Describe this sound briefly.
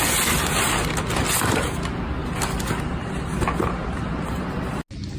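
Plastic mailer bag crinkling and rustling as it is handled, with a couple of light knocks as small boxes are set down.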